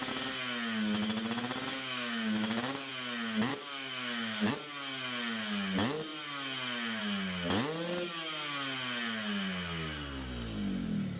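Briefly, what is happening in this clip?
Yamaha RX-King's 135 cc two-stroke single-cylinder engine being revved over and over through a silenced exhaust.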